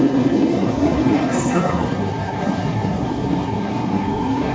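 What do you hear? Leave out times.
Inside an SMRT C151 metro car under way: steady running noise of wheels on rail and the car body, with a low hum.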